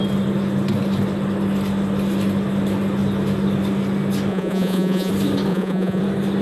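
Steady low hum with an even hiss, and a single sharp click about half a second in.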